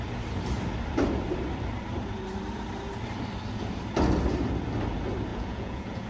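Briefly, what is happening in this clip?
Freightliner garbage truck's diesel engine running while its Pak-Mor commercial side-loader arm tips a metal dumpster over the hopper and lowers it back down.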